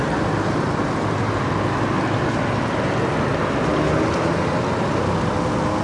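Steady street traffic noise, with a car driving past near the end.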